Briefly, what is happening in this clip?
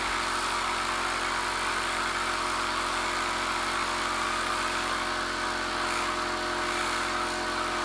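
Tornador air cleaning tool blasting compressed air into a looped-fabric car floor mat, a loud steady hiss over a steady machine hum.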